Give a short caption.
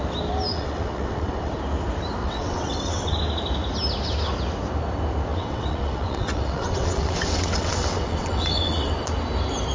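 Small birds chirping and singing over the low, steady rumble of a distant Class 66 diesel locomotive's two-stroke V12 engine as it approaches slowly.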